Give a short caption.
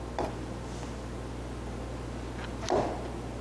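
Kitchen knife striking a plastic cutting board as it cuts the stems off button mushrooms.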